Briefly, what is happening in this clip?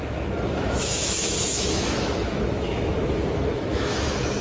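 Portable line boring machine running: a steady low rumble with a few brief hissing bursts.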